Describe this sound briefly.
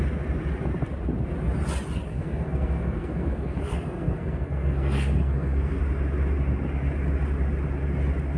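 Car cabin noise at highway speed: a steady, loud low rumble of engine and tyres with wind on the microphone, and a few short knocks scattered through it.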